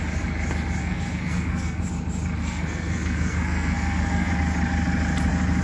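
Diesel engine of a JCB 4CX backhoe loader running steadily, an even low drone with no revving.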